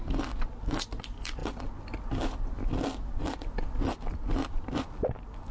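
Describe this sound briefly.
Frozen matcha ice being crunched and chewed in the mouth, close to a clip-on microphone.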